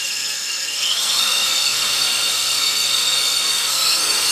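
Cordless drill running under load as the bit cuts into a broken bolt in an engine block, a steady high motor whine that steps up in pitch about half a second in and again near the end. The bolt is very hard, and the bit is working through it slowly.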